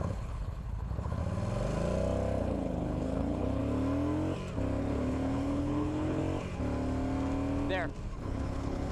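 Yamaha V-Star 950's air-cooled V-twin pulling hard under full throttle in a 0-60 acceleration run, its note climbing in pitch through each gear, with quick upshifts about four, six and eight seconds in.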